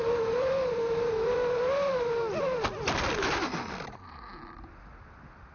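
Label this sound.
quadcopter drone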